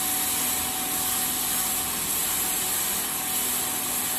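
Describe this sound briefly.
D&S Quicksilver in-bay automatic car wash running: a steady machine hum from its pumps and motors, with the hiss of water spraying over a pickup truck.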